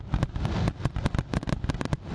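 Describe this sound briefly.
Aerial fireworks display in a dense barrage.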